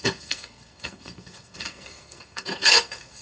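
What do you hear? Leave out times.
Remington 870 Tac-14 shotgun barrel being slid back into the receiver: a few light metal clicks and rubs.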